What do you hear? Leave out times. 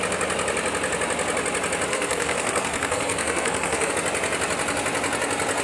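Old farm tractor engine running steadily under load as it drags a weight-transfer pulling sled.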